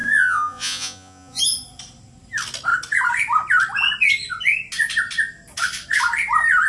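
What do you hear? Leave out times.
Two caged white-rumped shamas (murai batu) singing against each other in a competitive bout: fast, varied phrases of whistles, harsh squawks and clicking notes, broken by short pauses.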